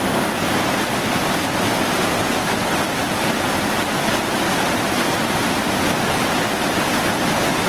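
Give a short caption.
Creek water rushing and splashing down a small cascade over mossy boulders, loud and steady.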